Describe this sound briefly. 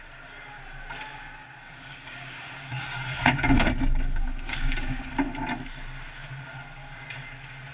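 Ice hockey play close to the net: skates scraping on the ice and sticks and puck clacking.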